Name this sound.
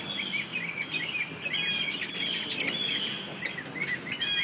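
birds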